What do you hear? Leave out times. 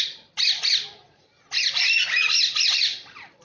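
Rose-ringed (Indian ringneck) parakeets squawking: short, harsh calls in quick clusters.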